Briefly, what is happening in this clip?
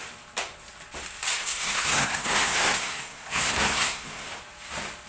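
Clear plastic sheeting and bubble wrap crinkling and rustling as they are pulled off a cardboard box and bunched up by hand. The sound comes in irregular bursts, with several louder crackles.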